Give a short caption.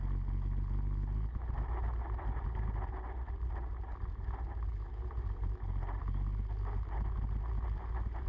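ATV engine running as the quad drives through shallow water, with water splashing under the wheels.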